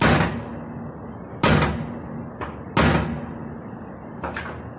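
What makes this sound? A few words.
knocking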